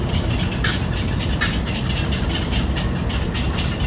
Daan Forest Park, Da'an District, Taiwan - Bird calls
Bird calls, Ecological pool, in the park
26 June 2015, 22:03